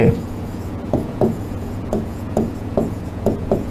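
A pen writing on an interactive smart-board screen: a quick, irregular run of light taps and scratches, about three a second, as the strokes of a handwritten word go down.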